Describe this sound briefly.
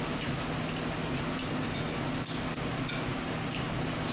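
Eating at a table: scattered light clicks and taps of cutlery and food on plates, over a steady low hum.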